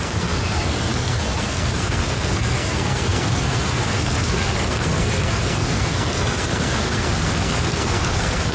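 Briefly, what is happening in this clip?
Steady rain: a dense hiss of many drops over a low rumble, slowly growing louder.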